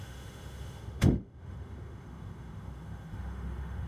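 BMW 435i's 3.0-litre turbocharged inline-six idling steadily, with the hood slammed shut once, a loud bang, about a second in.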